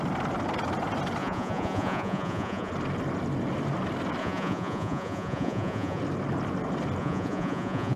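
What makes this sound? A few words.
helicopter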